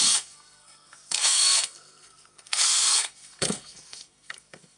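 Cordless drill-driver runs in three short bursts, each with a quick rising motor whine, backing out the screws of a drill's gear-assembly housing. A single sharp knock follows about a second after the last burst.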